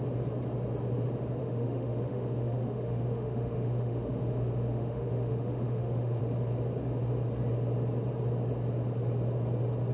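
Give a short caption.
Steady low drone of cabin noise inside a Boeing 717 airliner in flight, whose engines are rear-mounted Rolls-Royce BR715 turbofans.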